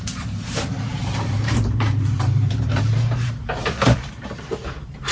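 Scattered clicks and knocks of pennies being handled on a wooden workbench, over a low hum that stops about three seconds in. The sharpest knock comes about three and a half seconds in, and a quick cluster of clicks comes near the end.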